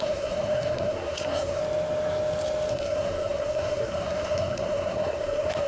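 A few faint, sharp clicks, three of them spread out, from a Permobil joystick swing-away mechanism (chain, plastic sprockets and a roller detent) being swung by hand. Under them runs a steady faint hum.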